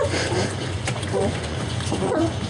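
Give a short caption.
Very young German Shepherd puppies whimpering: a string of about seven short, high squeaks and whines, some falling and some rising in pitch, over a faint steady hum.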